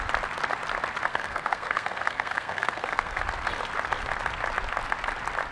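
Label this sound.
crowd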